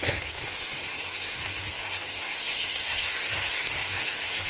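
Spice-coated paneer pieces frying softly in hot oil and ghee in a kadai, a faint steady sizzle with a short crackle just after the start.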